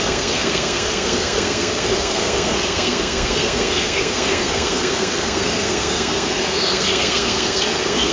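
Steady buzzing of insects, with a few short clusters of high chirps: one just at the start, one about two and a half to three and a half seconds in, and one near the end.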